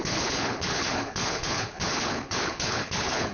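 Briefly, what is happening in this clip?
Wooden table shaken and banged by a toddler gripping its rail.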